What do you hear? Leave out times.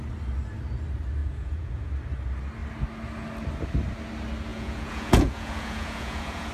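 A low rumble while moving through the pickup's cab.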